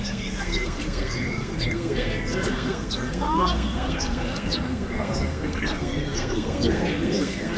Perugia, Italia - people chilling on the grass
bells, people speaking, birds
[XY: smk-h8k -> fr2le]